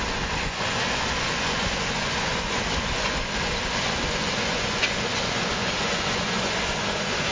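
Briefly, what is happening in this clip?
A 2004 Caterpillar D5G crawler dozer's diesel engine running steadily as the dozer drives and manoeuvres on its tracks, its note shifting a few times.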